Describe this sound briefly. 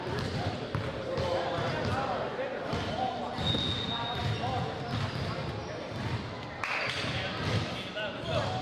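A basketball being dribbled and bounced on a gym court, with indistinct talking and calling from the crowd echoing in the large hall. Several brief high-pitched squeaks come through.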